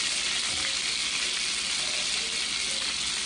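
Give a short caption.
Cheese-stuffed beef burger patties frying in hot grease in a skillet: a steady sizzling hiss.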